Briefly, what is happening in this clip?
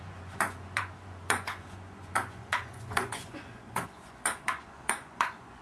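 Ping-pong ball rally.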